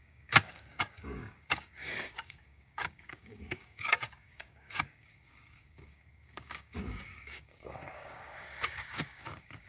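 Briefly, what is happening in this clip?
Hand digging in dump fill around a buried jug: irregular sharp clicks, knocks and scrapes as a hand tool and gloved hands work through dirt and debris.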